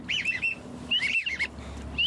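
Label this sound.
goose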